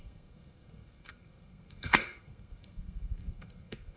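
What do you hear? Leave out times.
Soft modelling clay being pressed and peeled out of thin plastic moulds.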